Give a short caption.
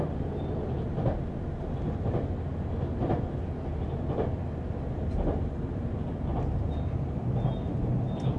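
Running sound of a JR Central HC85 hybrid diesel-electric train heard from on board at speed.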